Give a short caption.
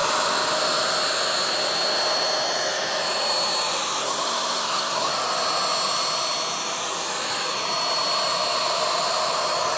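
Wagner W100 handheld HVLP paint sprayer running and spraying paint: a steady whirring hiss from its turbine with a high whine.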